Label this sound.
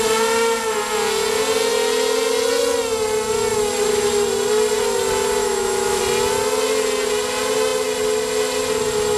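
quadcopter motors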